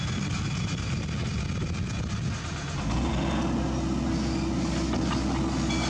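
Heavy diesel machinery running: the engines of a loaded dump truck and an excavator. About three seconds in the sound changes to a Komatsu PC200 hydraulic excavator's engine working as it lifts a precast concrete ditch section off the truck bed, with a steady low hum.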